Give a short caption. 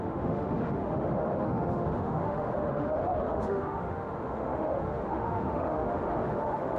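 Strong wind buffeting the camera microphone.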